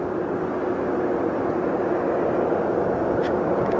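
Boeing 737 MAX 8's CFM LEAP-1B turbofan engines at low landing thrust as the jet flares just above the runway: a steady rushing jet noise with a held hum that fades about three seconds in. A few faint clicks come near the end.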